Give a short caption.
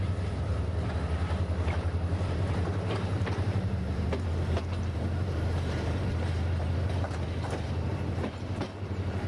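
Passenger train running, its wheels clicking and clattering over the rail joints, heard from a carriage window.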